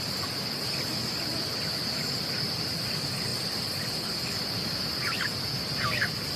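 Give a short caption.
Steady, high-pitched insect chorus running without a break.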